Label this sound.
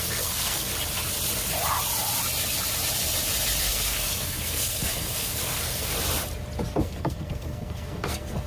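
faucet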